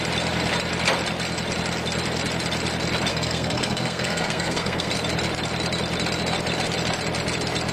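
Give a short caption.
Tractor engine running steadily, driving a PTO-powered cone screw log splitter as the screw bores into a log, with a few short sharp cracks as the wood gives way.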